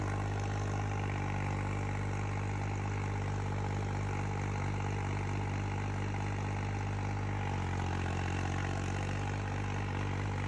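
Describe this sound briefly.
New Holland 3630 tractor's diesel engine, with a modified fuel injection pump, running steadily as the tractor drives over a dirt track.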